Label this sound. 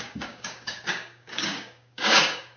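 trowel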